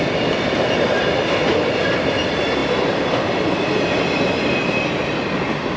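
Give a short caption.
Freight train of coal hopper cars rolling past, a steady rumble of steel wheels on the rails.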